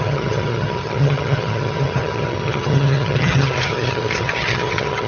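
Soft handling sounds of a screwdriver and wires at a toggle switch's screw terminals: a few quiet knocks and rustles, the loudest just under three and a half seconds in, over a steady faint hum.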